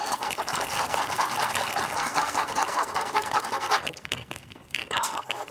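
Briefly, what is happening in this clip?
Pen scribbling fast and hard on lined loose-leaf paper, a continuous rapid scratching made of many quick strokes.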